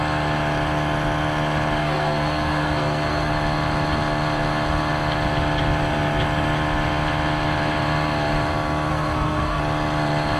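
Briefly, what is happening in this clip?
Outboard motor driving a canoe at steady cruising speed, a constant drone.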